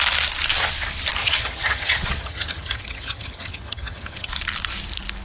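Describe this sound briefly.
Crash-effect sound of debris settling after an impact: scattered small ticks, crackles and crinkles of falling pieces and paper, thinning out and fading.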